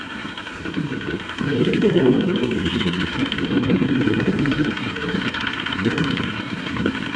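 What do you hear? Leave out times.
Single-cylinder diesel engines of two-wheel walking tractors running under load as they pull trailers of rice sacks. The engine sound has a fast, even firing beat and swells and dips in loudness as the machines work through the field.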